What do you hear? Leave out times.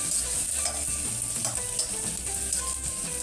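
Chopped shallots, garlic and onion sizzling in hot oil in a stainless steel wok, stirred with a spatula that clicks and scrapes against the pan many times throughout.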